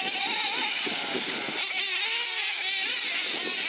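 Two nitro-powered off-road RC race cars running around a dirt track, their small high-revving engines rising and falling in pitch as they go on and off the throttle.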